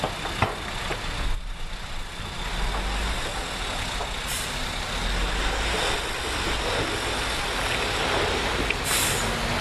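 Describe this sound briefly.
Heavy diesel earthmoving machinery running.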